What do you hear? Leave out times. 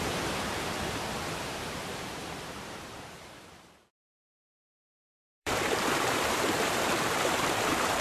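Two recordings of steady rushing water.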